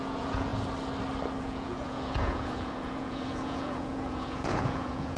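Aerial fireworks shells bursting in sharp bangs: a couple of lighter ones, then two loud ones close together near the end, the last the loudest, over a steady low hum.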